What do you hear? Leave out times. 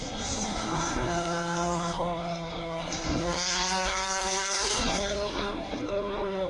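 Race car engines revving hard on a dirt rally sprint track, their pitch climbing and dropping again and again through the gears.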